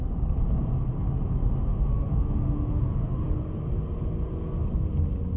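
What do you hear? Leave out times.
Inside the cabin of a BMW 528i under way, a steady loud rumble of road and engine noise from its 2.8-litre M52 straight-six, with the engine tone faint beneath the low road and wind noise.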